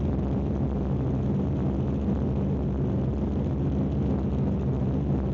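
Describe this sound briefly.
Douglas DC-4's four Pratt & Whitney R-2000 radial engines and propellers at takeoff power, heard from inside the cabin through the takeoff roll and lift-off: a loud, steady drone.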